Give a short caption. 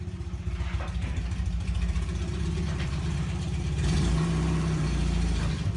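BMW R100 flat-twin (boxer) engine with fairly open exhausts running, the even flat thrum of its 360-degree firing.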